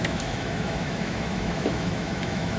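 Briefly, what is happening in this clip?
Adobo simmering in a steel pot on a gas stove, over a steady hum. A ladle stirring in the pot makes scattered clicks and taps.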